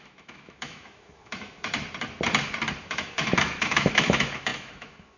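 Marker pen writing on a whiteboard: a quick run of short scratchy strokes and taps, mostly from about one and a half seconds in, trailing off near the end.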